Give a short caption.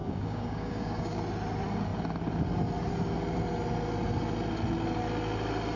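Caterpillar compact track loader's diesel engine running under load as the machine drives and turns.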